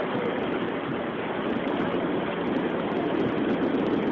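Steady drone of a boat under way at sea: engine noise mixed with the rush of wind and water.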